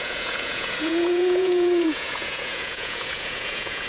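Steady hiss and sizzle of hot oil and steam in an outdoor turkey-fryer pot as a whole turkey is lowered into it on a lifting hook. A little after a second in, a single held tone lasts about a second and then drops away.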